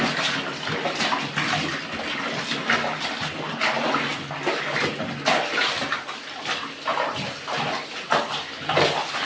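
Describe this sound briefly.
Soapy water sloshing and splashing in a plastic basin as a load of laundry is trodden underfoot and worked by hand, with continual irregular splashes and squelches of wet cloth.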